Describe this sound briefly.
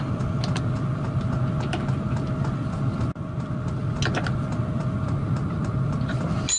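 Milling machine running with a single-point fly cutter cutting the teeth of a small 27-tooth gear held in a dividing head: a steady motor hum with a couple of held tones and occasional clicks.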